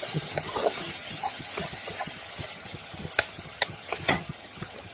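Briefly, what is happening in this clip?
Chopped onions sizzling in hot oil in a kadai, gradually quietening, while a spatula stirs them with scattered scraping taps against the pan.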